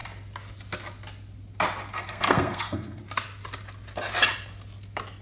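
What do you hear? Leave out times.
Clear plastic blister trays crinkling and clicking as they are handled, with small knocks as trays and die-cast model planes are set down on a wooden table, over a steady low hum.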